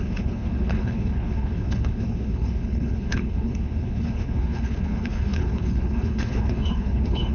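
Vehicle engine idling, heard from inside the cabin as a steady low rumble, with a single light click about three seconds in.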